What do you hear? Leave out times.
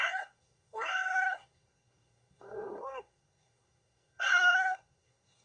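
Calico mother cat close to giving birth, meowing over and over.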